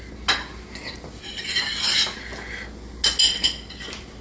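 Light metallic clinking and rattling: a sharp clink a little under half a second in, a jangling rattle around one and a half seconds in, the loudest clink with a brief ring about three seconds in, and another clink near the end.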